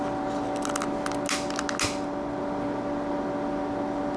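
A lighter being clicked to light it for shrinking heat-shrink tubing over a soldered wire: two sharp clicks about half a second apart, with a few smaller ticks around them, over a steady low electrical hum.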